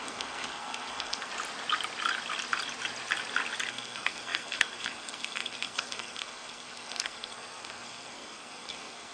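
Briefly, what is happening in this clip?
Borax solution pouring in a thin stream from a stainless steel pot into a drinking glass.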